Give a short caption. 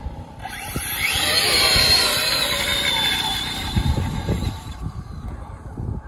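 RC car motor at full throttle for a hill-climb run.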